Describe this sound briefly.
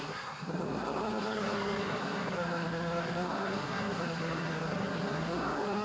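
ATV engine revving up and down over and over as the quad churns through deep pond water.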